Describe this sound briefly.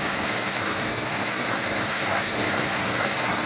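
A mountain stream in flood: swollen brown water rushing over rocks with a loud, steady rushing noise, swollen after a full day of heavy rain.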